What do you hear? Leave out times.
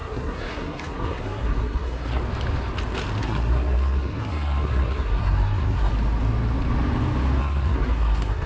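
Wind buffeting a head-mounted action camera's microphone on a moving bicycle, over steady street and road noise.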